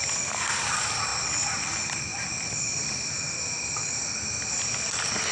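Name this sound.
insects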